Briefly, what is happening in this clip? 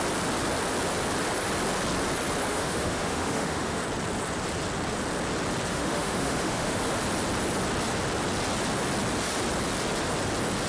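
RC airplane propeller and motor in flight, heard through the plane's own onboard camera microphone as a loud, steady rush of prop wash and wind noise.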